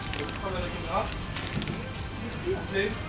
McDonalds Colomiers Pyrénées 2 allées des Pyrénées 31770 Colomiers, France - Commande chez Mcdo
4 amies qui font leur pause à Mcdo. Le bruit des friteuses, des machines. Un livreur arrive. Le bip du sans contact, du ticket qui édite. Le zip du sac à main. Le froissement des tickets. Les employés mac do, les clients. Une folle envie d'aller aux toilettes.